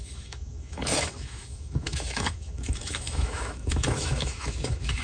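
Old book-page paper torn along a deckle-edge tearing ruler: one short, sharp rip about half a second in, followed by soft rustling as the paper pieces are handled on the mat.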